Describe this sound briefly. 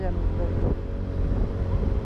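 Two-stroke motorcycle engine running under way while riding, its note rising and falling with the throttle, over wind noise on the microphone.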